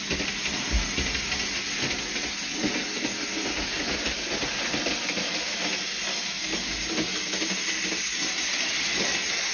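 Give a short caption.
Bachmann Skarloey model locomotive running along the track with its train of wagons: a steady hissing whir from its small motor and wheels, with occasional small clicks as the wheels pass over rail joints.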